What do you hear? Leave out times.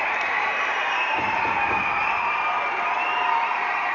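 Arena crowd cheering, shouting and applauding, a steady din of many voices, reacting to a kickboxer knocked down by a high kick.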